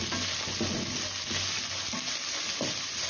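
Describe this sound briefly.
Chopped onions, green chillies and curry leaves sizzling in hot oil in a steel kadai over a raised flame.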